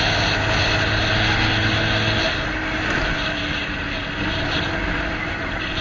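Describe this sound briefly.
A motor vehicle's engine running under way.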